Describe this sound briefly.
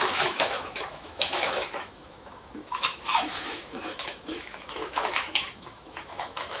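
Crunching and chewing of crunchy TGI Fridays mac and cheese Party Bites snacks.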